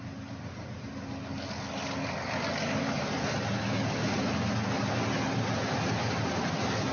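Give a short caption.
A diesel locomotive approaches.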